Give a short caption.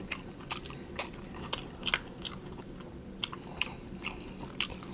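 A man eating chicken wings close to the microphone: biting and chewing, tearing meat from the bones.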